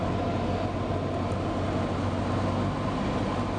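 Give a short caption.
Light single-engine airplane's piston engine and propeller running steadily in flight, first as a loud, even low drone.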